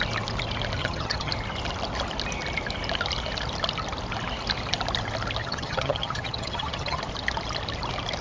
The sound of a stream flowing out of a spring near Voronino is heard. You can also hear the singing of birds and cars passing nearby.
Recorded on Zoom H2n
Центральный федеральный округ, Россия, 25 April 2021, 19:26